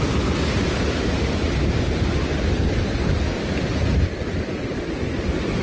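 Water rushing over a low river weir, a steady noisy wash, with wind buffeting the microphone as a low rumble. About three-quarters of the way through, the rush abruptly turns duller.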